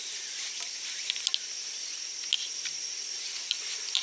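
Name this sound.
golf shot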